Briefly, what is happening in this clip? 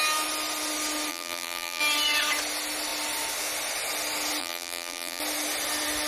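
Festool OF 2200 router running at speed as its dovetail cutter mills a groove in a timber beam: a steady whine.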